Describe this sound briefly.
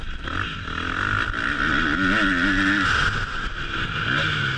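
Motocross bike engine heard from on board, revving up and down repeatedly as the rider accelerates and shifts, with the throttle briefly closing several times.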